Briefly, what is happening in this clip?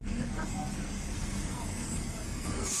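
Bus engine and cabin rumble, heard from inside the bus with a steady low hum.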